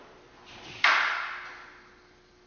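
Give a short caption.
Soft sliding and rustling noises from two kendo practitioners in hakama stepping across a wooden dojo floor with wooden swords.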